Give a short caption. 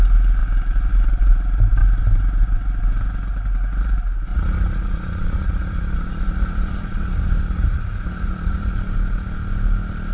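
Pit bike's single-cylinder engine running under way, heard from the rider's helmet.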